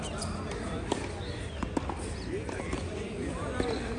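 Tennis ball knocks: a few sharp hits of the ball on strings and on the hard court, spread through the seconds, with people's voices in the background.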